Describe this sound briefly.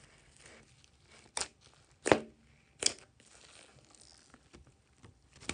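Hands kneading, stretching and folding glossy and fluffy slime mixed with foam beads and glitter: sticky crackling and tearing sounds with scattered sharp pops and clicks.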